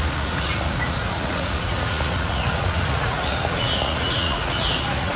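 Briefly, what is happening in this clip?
Steady high-pitched insect drone over a low rumble, with a few faint short chirps scattered through.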